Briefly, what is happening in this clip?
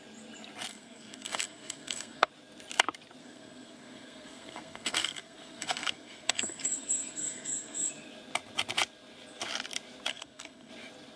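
Folding knife cutting sweet potato and green onion on a wooden cutting board: crisp knife strokes and taps of the blade on the board, some single and some in quick runs.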